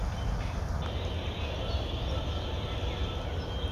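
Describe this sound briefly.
Outdoor ambience.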